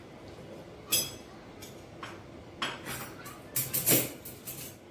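Cutlery clinking as pieces are set into holders on a table: a handful of separate clinks, the loudest about four seconds in.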